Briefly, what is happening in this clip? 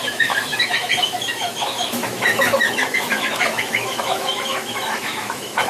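Serama bantam chickens clucking, many short calls in quick succession.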